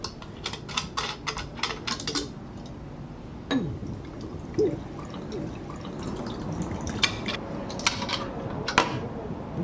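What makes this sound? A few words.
glass with ice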